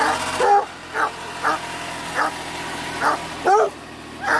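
Redbone coonhound puppies yipping: about eight short, high-pitched yips at irregular spacing, a couple of them sliding in pitch.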